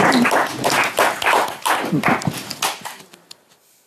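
A small group of people applauding by hand. The clapping dies away about three seconds in.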